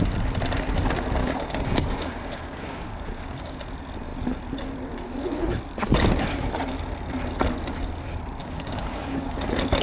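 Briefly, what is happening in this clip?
Mountain bike descending a steep, rough dirt trail: a steady low rumble of tyres over dirt and rock, with the bike rattling and knocking over bumps.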